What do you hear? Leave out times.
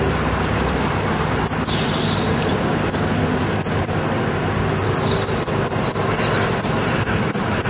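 Small birds chirping.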